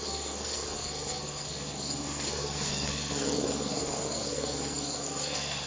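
Insects chirping steadily: a regular, evenly spaced chirp over a continuous high-pitched trill, heard faintly.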